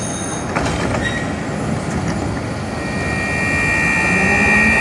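Tatra KT4D tram closing up and starting to pull away: a short high tone at the start and a clunk about a second in as the doors shut. From about three seconds in comes a steady electrical whine, joined by a lower whine rising in pitch as the tram moves off.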